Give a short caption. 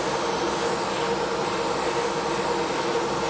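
Small electric motor running at a steady speed and pitch, with an abrasive rubbing noise over it, as of a rotary tool or sander working a surface.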